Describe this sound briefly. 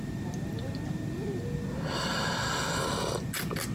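A man slurping a sip of black coffee from a mug.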